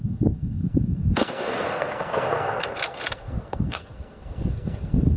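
A single shot from a Mosin-Nagant bolt-action rifle, ringing out for a second or so, followed by four sharp metallic clicks as the bolt is worked. Wind rumbles on the microphone around them.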